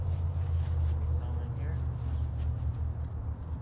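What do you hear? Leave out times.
A steady low rumble that slowly fades.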